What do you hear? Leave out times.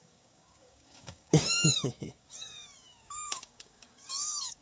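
Young kittens mewing over and over: about ten thin, high-pitched calls that rise and fall, some overlapping one another.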